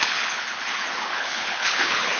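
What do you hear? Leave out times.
Ice hockey play in a rink: a steady hiss of skates on ice and crowd noise.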